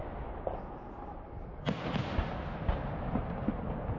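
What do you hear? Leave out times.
Aerial fireworks display: shells bursting with about twenty sharp bangs at irregular intervals, over a continuous low rumble.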